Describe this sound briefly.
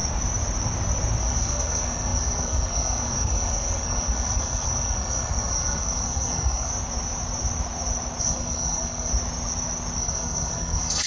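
Crickets chirping in an unbroken high-pitched trill, over a low rumbling background noise.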